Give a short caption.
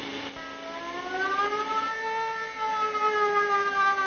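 Steam-blown mill hooters sounding. One holds a steady note.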